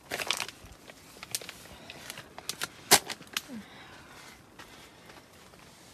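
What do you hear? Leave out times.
Rustling and crinkling of nylon tent fabric and sleeping bags as they are handled, with a few sharp clicks.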